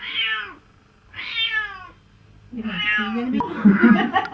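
A cat meowing three times, each call about half a second long and falling in pitch, followed near the end by a busier stretch of sound with a few sharp clicks.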